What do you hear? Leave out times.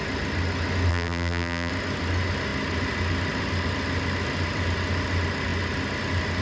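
Common rail diesel engine idling steadily, a low even rumble.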